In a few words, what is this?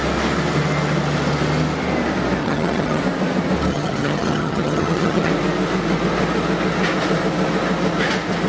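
machinery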